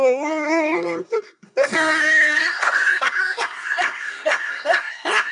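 A person laughing hard: a drawn-out, wavering laugh, then a loud noisy burst about two seconds in, then rapid rhythmic bursts of laughter, about three a second.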